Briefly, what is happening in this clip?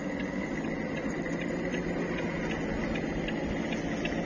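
Electric motors and gear drives of scale RC trucks whining as they crawl over leaf litter, the pitch rising and falling with the throttle.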